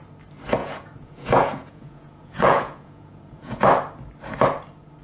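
Kitchen knife slicing tomatoes and knocking on a wooden chopping board, about six cuts roughly a second apart.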